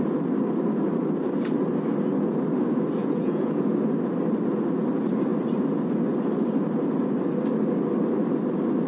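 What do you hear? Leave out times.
Airbus A320-family airliner cabin noise during the climb after take-off: a steady, loud, low rush of jet engines and airflow that does not change.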